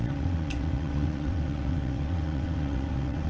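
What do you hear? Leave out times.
Steady drone of a large vessel's engine machinery: a deep, unchanging hum with several steady higher tones above it. A few faint clicks sound over it.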